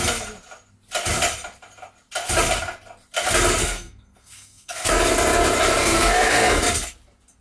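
Pit bike engine being kick-started: four short bursts as it fires and dies, about a second apart, then it runs for about two seconds before cutting out.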